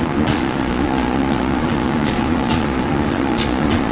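Soft, irregular scratchy rustles of breadcrumbs on baking paper as an egg-coated piece of raw chicken is pressed and turned in them by hand, over a steady low electrical hum.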